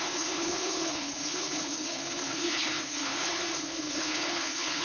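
OFM Swift TR260 tilt-rotor racing quadcopter's motors and propellers whining in flight. The pitch wavers up and down with quick throttle changes.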